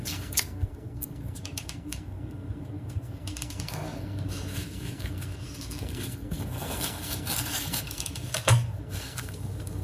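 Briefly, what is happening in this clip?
Hands and small tools handling a Samsung Galaxy Note 8 during a battery replacement.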